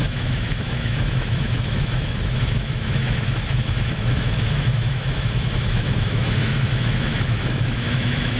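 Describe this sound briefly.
Sports bike engine running hard at speed under heavy wind rush on the microphone, its pitch climbing slowly as the bike accelerates.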